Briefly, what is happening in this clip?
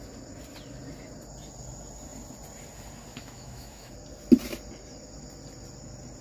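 Steady high-pitched chorus of insects, with a handful of sharp knocks scattered through.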